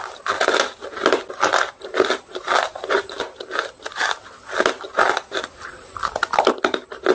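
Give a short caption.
Dry roasted nakumat pieces being bitten and chewed: many sharp crunches in quick succession.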